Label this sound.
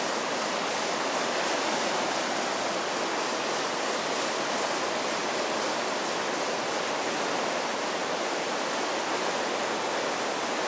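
river rapids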